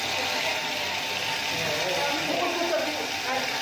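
People talking over a steady rushing hiss of water being flushed out of a refilling station's filter tank as waste water.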